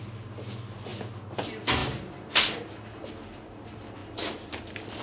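Sharp knocks and thuds of arrows striking packaged goods on supermarket shelves, three clear ones at the start and about two and two and a half seconds in, the last the loudest, over a steady low hum.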